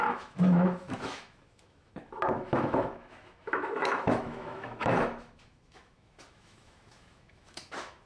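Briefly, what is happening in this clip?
A sheet of 3/4-inch plywood being shifted and laid flat on a wooden workbench: a series of loud scrapes and knocks of wood on wood, with light metal clinks.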